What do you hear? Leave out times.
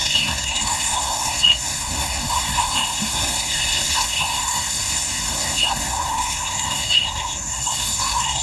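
Wild birds calling: a low call repeated over and over, with short high whistled notes and chirps above it.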